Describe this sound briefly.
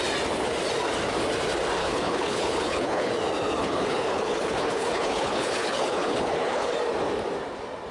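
Amtrak passenger train led by a diesel locomotive: the engine drones on approach.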